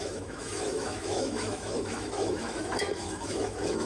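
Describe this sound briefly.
A steel spoon stirs frying onion-tomato masala with ginger-garlic paste in a steel pot.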